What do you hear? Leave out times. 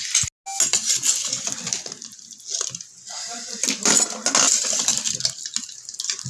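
Metal cookware being handled: scattered clinks, knocks and clatters of steel bowls, an aluminium pot and lid.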